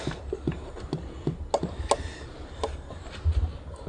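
Engine oil being poured from a large plastic jug into the bus engine's filler, heard as irregular short glugs and clicks, a few a second, over a low steady hum.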